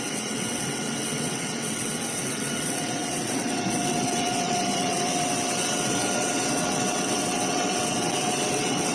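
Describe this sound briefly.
CNC milling machine cutting a part: steady cutter and spindle noise with a faint whine.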